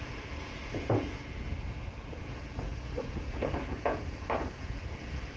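Meat chunks and chopped onion frying in oil in a steel pot, sizzling steadily while a wooden spoon stirs them. The spoon gives four sharp knocks against the pot, one about half a second in and three close together a little past the middle.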